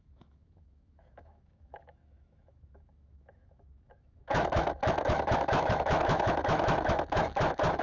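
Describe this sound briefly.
Airsoft electric gun firing full-auto right at the microphone.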